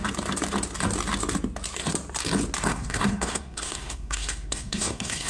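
Silicone spatula stirring and scraping runny cake batter around a stainless steel bowl, in quick, irregular scraping strokes.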